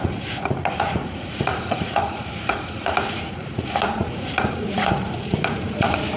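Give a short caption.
A spatula stirring and scraping a coconut and chana dal filling in a nonstick frying pan.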